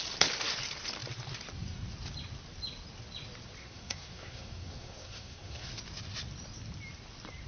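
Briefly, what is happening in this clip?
Gourd vine leaves rustling and crackling close by as hands work through the trellis to pick gourds.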